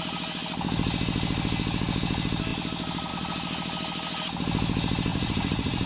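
Belt-driven circular saw bench running on a small engine with a steady pulsing beat, its blade ripping a plank of waru wood lengthwise. The sound shifts around a second in and again around four and a half seconds in, as the cut changes.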